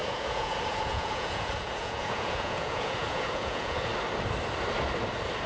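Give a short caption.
A train on the Hokuriku Main Line passing over a level crossing, its wheels clicking over the rail joints.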